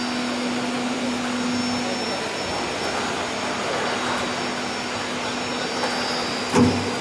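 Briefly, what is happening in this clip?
Aluminium profile CNC drilling-milling machine running, a steady machine hum over an even background of noise.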